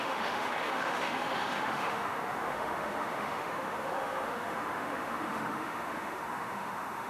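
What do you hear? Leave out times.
Hookah water base bubbling as smoke is drawn through the hose.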